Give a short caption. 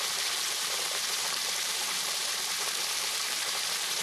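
A stream of water pouring steadily into a shallow plastic wading pool, splashing over a raccoon swimming under it.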